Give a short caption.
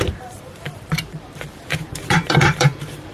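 Scissors snipping at the loose threads of a frayed fabric bow.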